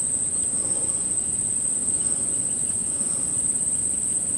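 Steady high-pitched drone of insects in the swamp grass, running unbroken.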